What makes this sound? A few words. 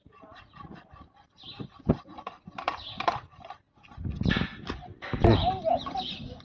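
bicycle pump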